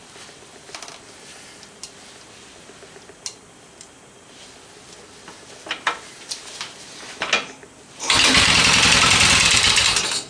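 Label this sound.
motorcycle engine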